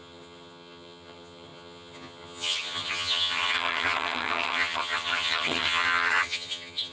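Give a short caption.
A slice of bread deep-frying in hot oil in a kadhai, sizzling steadily.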